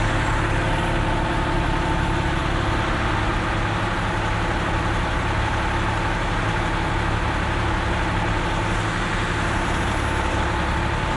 vancouver, beatty street, fire brigade
three fire waggons block the street, motors running
soundmap international
social ambiences/ listen to the people - in & outdoor nearfield recordings